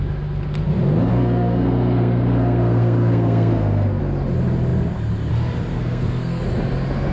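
Compact farm loader's diesel engine running under load while it scrapes manure. The engine note rises about a second in, holds, then eases back a little around the middle.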